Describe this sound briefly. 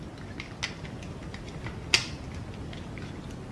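Scattered sharp clicks and taps of hard plastic parts being handled and pressed together as a toy's circuit board is refitted into its plastic housing.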